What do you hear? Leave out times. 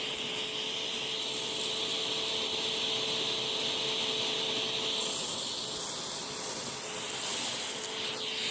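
Shark Rotator Powered Lift-Away upright vacuum running with a steady motor whine while its nozzle sucks up crushed, stale tostada shell pieces from carpet. The rush of air rises and falls in pitch as the nozzle moves into and out of the pile.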